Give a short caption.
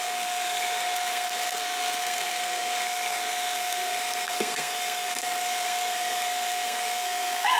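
Fast-forwarded sound of a pot of instant noodles boiling on a cooktop.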